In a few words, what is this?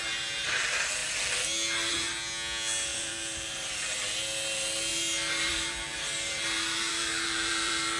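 hair clippers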